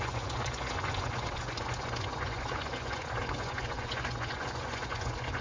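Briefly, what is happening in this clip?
Pork-belly kimchi stew bubbling at a steady boil in a small yellow pot, with a constant stream of small pops and gurgles from the thick broth.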